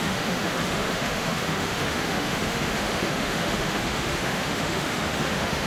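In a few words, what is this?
waterfall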